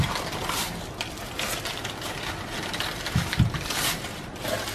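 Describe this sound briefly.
Brown honeycomb kraft packing paper rustling and crinkling as a mug is wrapped in it by hand, with a couple of soft knocks.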